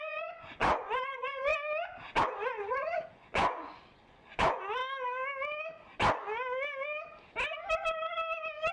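Staffordshire Bull Terrier barking and 'talking': about six times, a short sharp bark runs straight into a drawn-out, wavering, howl-like yowl.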